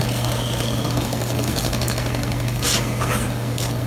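Fingers mixing rice on a stainless steel plate: faint soft rubbing and scraping, with a brief louder scrape about three seconds in, over a steady low hum.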